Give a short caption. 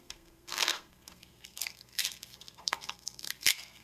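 Hard-boiled eggs being cracked on a wooden cutting board and peeled by hand.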